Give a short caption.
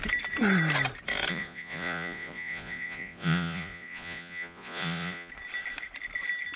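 Hard, groaning breaths of a mountain biker straining up a steep rocky climb, over the clatter and knocks of the bike on rough trail and a steady high-pitched whine.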